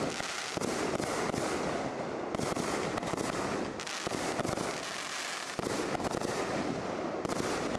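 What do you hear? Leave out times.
A 16-shot, 32-break consumer fireworks cake firing: shell after shell launching and bursting in a dense, near-continuous run of bangs and crackle.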